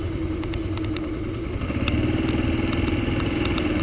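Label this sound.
motorcycle engine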